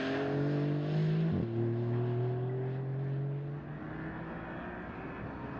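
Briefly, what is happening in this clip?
Porsche 911 Carrera 4S turbocharged flat-six engine accelerating hard through the gears of its eight-speed PDK, its pitch climbing in repeated runs broken by quick shifts.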